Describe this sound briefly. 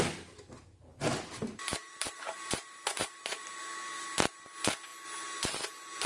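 Steel parts handled and knocked against a wooden bench.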